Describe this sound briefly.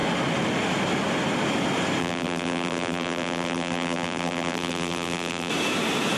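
Steady rushing noise of a C-17's four turbofan engines and the airstream heard inside the cargo hold.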